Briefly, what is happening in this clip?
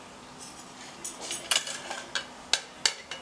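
Dishes and cutlery clinking on a dining table.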